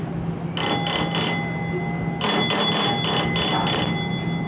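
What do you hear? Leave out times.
Mine shaft signal bell at the cage landing ringing in six short bursts, a code signal to the winder as a loaded ore tub is pushed into the cage, over a steady machinery hum.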